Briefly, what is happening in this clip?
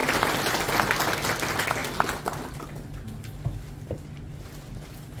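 Applause.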